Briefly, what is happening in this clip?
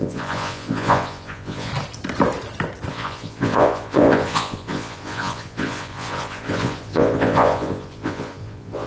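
Hands mixing and rubbing spice-coated raw chicken wings in a plastic bowl, in irregular strokes.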